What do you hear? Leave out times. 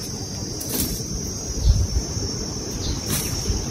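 A faint, steady high-pitched insect drone.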